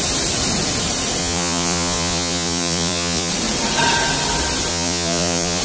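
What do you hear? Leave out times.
Compressed air hissing steadily from the automatic tool-change spindle of a CNC router as it takes its first tool.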